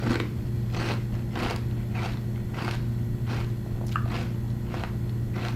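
Mouthful of Special K Blueberry with Lemon Clusters cereal flakes in milk being chewed: faint, regular crunches, about two a second.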